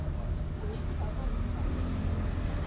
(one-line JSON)
{"title": "Sec., Zhongshan N. Rd., Tamsui Dist. - Fried Chicken", "date": "2016-04-01 18:59:00", "description": "Fried Chicken, Traffic Sound", "latitude": "25.17", "longitude": "121.44", "altitude": "48", "timezone": "Asia/Taipei"}